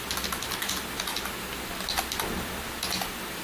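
Typing on a computer keyboard: a run of uneven, quick keystroke clicks.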